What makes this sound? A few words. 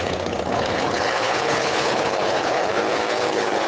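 motorcycle engine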